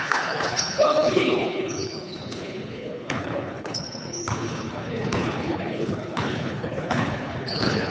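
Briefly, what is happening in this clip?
Basketball game in a gymnasium: the ball bouncing on the hardwood floor, short high squeaks of sneakers, and players calling out, all echoing in the large hall.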